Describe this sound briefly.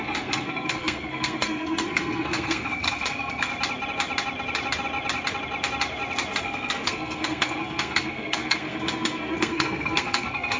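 Experimental live sound piece: dense, irregular clicking, like mechanical metronomes ticking out of step, over layered sustained tones.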